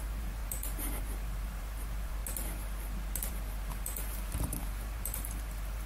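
Computer mouse button clicking quietly, about five quick double clicks spread out, over a faint low hum.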